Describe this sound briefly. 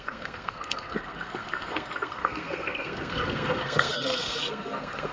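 Scuba breathing through a regulator, heard underwater through a camera housing.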